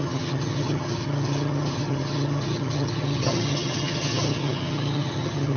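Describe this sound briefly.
Gillette Fusion5 Power razor's battery-driven vibration motor humming steadily while the five blades scrape across stubble, shaving against the grain.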